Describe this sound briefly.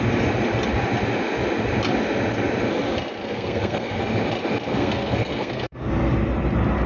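Diesel engines of a tracked excavator and a farm tractor running steadily while the excavator loads red soil into a steel tractor trolley.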